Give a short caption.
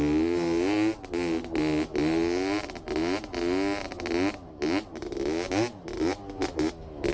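Yamaha RS100 single-cylinder two-stroke engine revving up and down over and over as the throttle is worked on a rough dirt trail.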